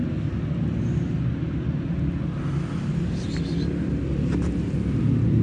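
A low, steady rumble, with a couple of faint clicks about three and a half and four and a half seconds in.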